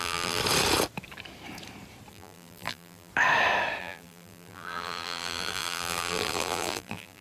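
Loud slurping sips from a mug held close to the mouth: several slurps, each building up and cutting off sharply, with short pauses between.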